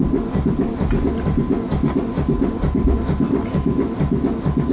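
Total artificial heart pumping, driven by its battery-powered backpack unit: an even, rapid rhythm of pulsing beats that repeats without a break.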